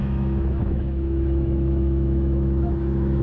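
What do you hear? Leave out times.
Outboard motor of a Progress motorboat running steadily.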